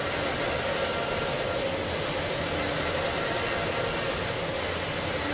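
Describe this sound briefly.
Steady dark-ambient noise drone: an unbroken hiss with a hum-like band running through it, unchanging throughout.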